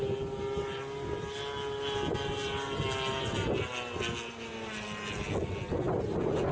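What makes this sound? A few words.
model airplane engine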